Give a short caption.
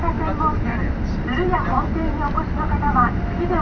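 Subway train running through a tunnel, heard from inside the front car: a steady low rumble of wheels and running gear. Indistinct voices come and go over it.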